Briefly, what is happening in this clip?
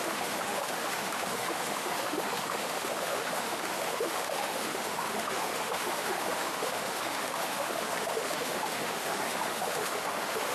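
Steady rush of running water, like a stream, even and unbroken throughout.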